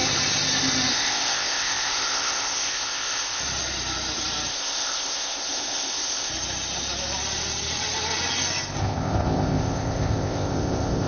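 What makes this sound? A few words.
circular saw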